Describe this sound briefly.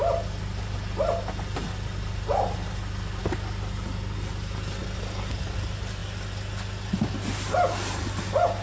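Delivery truck engine idling with a steady low hum.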